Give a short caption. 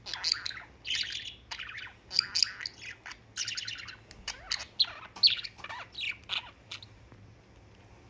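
Budgerigars chirping and warbling in a steady stream of short, quick calls.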